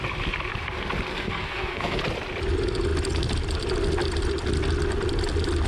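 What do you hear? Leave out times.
Gravel bike descending a loose gravel road: tyres crunching and rattling over the stones, with wind gusting on the camera microphone at times.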